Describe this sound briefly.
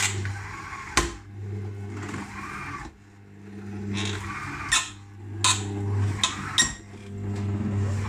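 Kenwood Cooking Chef kitchen machine running.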